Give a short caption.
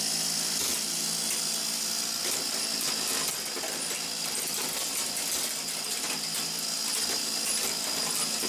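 Meccano marble machine running: glass marbles rolling and clattering along its steel chutes, with a continuous busy metallic rattle of many small clicks.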